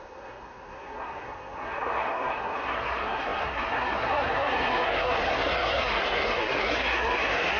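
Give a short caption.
Bombardier Regina electric multiple-unit train approaching and running past.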